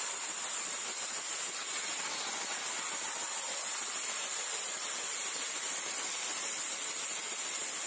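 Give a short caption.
Large table band sawmill running steadily, its blade cutting through an old, dry timber beam as it is pushed along the table.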